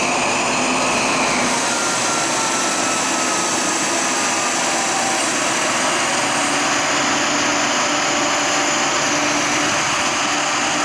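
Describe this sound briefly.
Diesel engine of a Trenitalia D.445 locomotive running steadily just after start-up, a loud continuous mechanical noise.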